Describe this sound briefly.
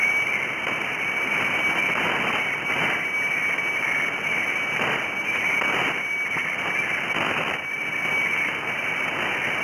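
Shortwave radiofax (HF weather fax) signal from Bangkok's HSW64 on 7395 kHz, heard through a radio receiver. A steady high whistle-like tone sits over a band of hissing, crackling fax modulation and static.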